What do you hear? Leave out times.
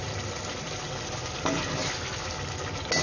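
Mutton curry masala sizzling in oil in a steel pot as a steel ladle stirs it, a steady hiss throughout.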